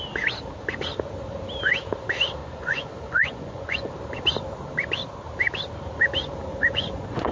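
American robin singing: a run of short, clear whistled notes, about two to three a second, some rising and some falling in pitch. A sharp click near the end.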